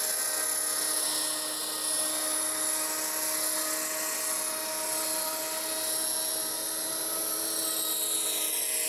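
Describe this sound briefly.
T-Rex 500 radio-controlled helicopter with a Bell 212 scale body, flying low with a steady high-pitched rotor and drivetrain whine.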